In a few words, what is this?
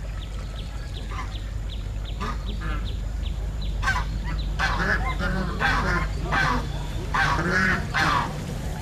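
goose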